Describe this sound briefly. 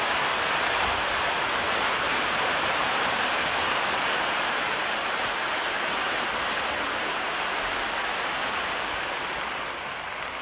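Floodwater from the overflowing Kwisa river rushing through a town street.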